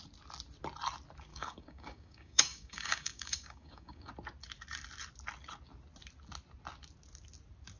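Close-up eating of crispy fried chicken: a run of short, sharp crunches and chewing, the loudest crunch about two and a half seconds in.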